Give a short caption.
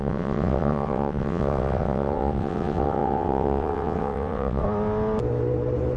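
Kawasaki ZX-10R's inline-four engine under way, its note climbing and breaking off again and again as the bike accelerates through the gears.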